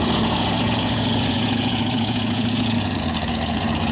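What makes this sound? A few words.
boat engine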